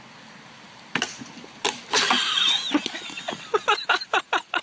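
Metal spinning spring rider on a playground knocking and squeaking as its seat is spun, ending in a fast, even run of short squeaks, about five a second.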